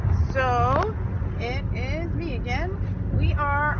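Steady low rumble inside a car's cabin, with a woman's voice talking over it in short phrases.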